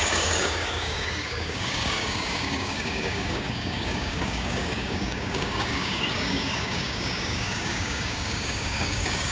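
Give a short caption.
Several electric radio-controlled cars racing on a dirt track, their motors whining in overlapping pitches that rise and fall as they accelerate and brake.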